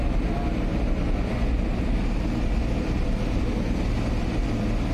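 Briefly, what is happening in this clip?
Vehicle engine running steadily under way, with tyre and road noise, heard from inside the cab.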